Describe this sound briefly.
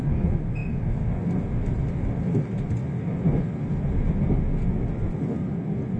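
JR Central 383 series Shinano limited express running at speed, heard from inside the passenger car: a steady low rumble of wheels and running gear with a few faint clicks.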